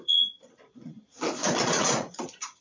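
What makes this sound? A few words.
electrical box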